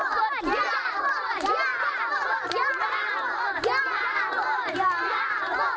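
A group of young children shouting and cheering together, many high voices overlapping.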